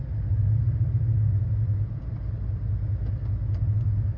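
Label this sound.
car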